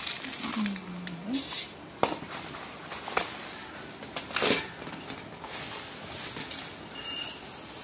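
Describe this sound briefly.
Dry parboiled rice grains rustling and scraping as a steel tumbler is dug into them on a woven bamboo winnowing tray and filled, in a string of uneven swishes, with a few sharp clicks of the tumbler later on.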